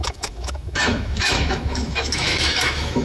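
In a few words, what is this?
wire terminals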